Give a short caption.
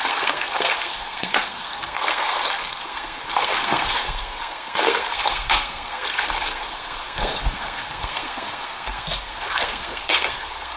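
A wader's legs pushing through a shallow river, water swishing and splashing in uneven surges with each step over the steady run of the stream, with a few sharp clicks.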